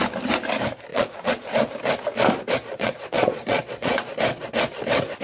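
Raw beetroot being grated on a stainless steel box grater: a steady run of rasping strokes, about three a second.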